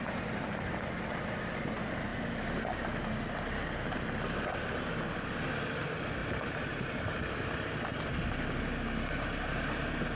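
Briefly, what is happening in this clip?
Engine of a 2019 Jeep Wrangler Rubicon running at low revs as it drives slowly over rock, a steady low hum.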